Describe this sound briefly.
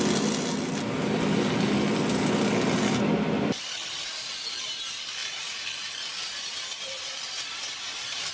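Arc welding on steel railing: a dense, steady crackle with a low electrical hum beneath, broken by a few short pauses.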